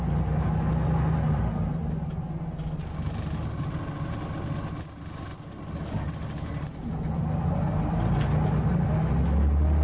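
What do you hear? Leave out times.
Scania L94UB city bus heard from inside the cabin: its rear-mounted 9-litre inline-six turbo diesel drones steadily as the bus drives, through a ZF five-speed automatic gearbox.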